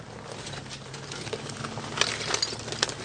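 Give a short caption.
Jeep Cherokee's 4.0-litre straight-six running at low revs while its tyres crunch and clack over loose flat stone slabs.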